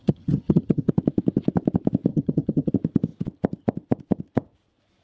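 Wide metal basin full of cake batter being knocked rapidly against the ground, a fast run of about nine sharp knocks a second lasting about four seconds, settling the batter level.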